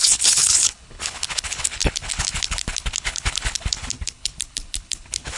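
Fingers scratching and tapping on paper taped to a wall, right up against a microphone: about a second of dense scratching, then a quick, even run of taps, about eight a second.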